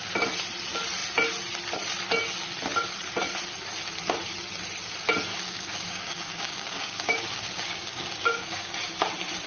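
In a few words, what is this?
frying food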